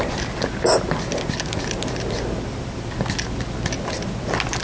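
Footsteps on a debris-strewn floor: scattered light crunches and clicks, the sharpest about half a second in.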